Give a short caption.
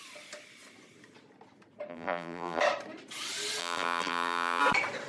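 Handling noise from steel bar clamps and a glued pine panel on a workbench: a few clicks and a sharp knock.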